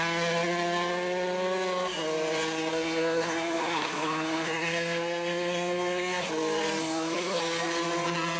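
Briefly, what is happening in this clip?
125cc racing motorcycle engine held at high revs.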